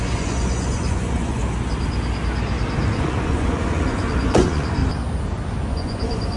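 Crickets chirping in short pulsed trills, repeated several times, over a steady low rumble. One sharp click about four and a half seconds in.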